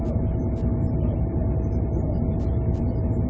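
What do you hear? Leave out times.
Steady low hum with one constant mid-pitched tone running through it, unchanging throughout.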